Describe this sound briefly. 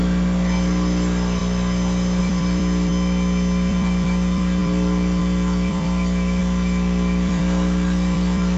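Steady electrical mains hum, a constant buzz made of several stacked tones, with nothing else heard over it.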